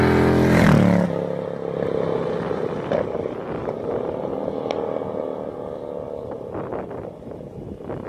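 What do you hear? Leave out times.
Morgan 3 Wheeler driving past at speed.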